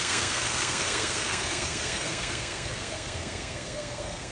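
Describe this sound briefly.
Splashing of a plaza fountain's ground-level water jets falling back onto the pool and paving.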